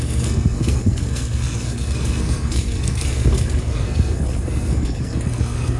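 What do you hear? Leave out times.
A bicycle rolling along a paved trail, rattling and clicking, over a steady low rumble of wind on the microphone.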